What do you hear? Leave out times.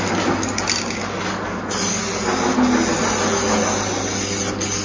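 Two-component polyurethane aerosol spray can hissing as paint goes onto a car roof.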